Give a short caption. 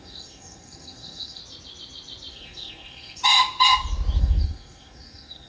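Wild garden birds singing and chirping: a steady overlapping mix of short, high warbling phrases from several small birds.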